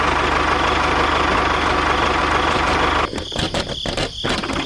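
Tractor engine running steadily with a fast low pulse. A little over two and a half seconds in it turns rougher and patchier, with scattered clicks.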